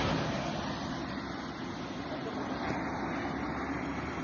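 A bus passing close by, loudest at the start and fading over about a second and a half, leaving a steady rumble of road noise.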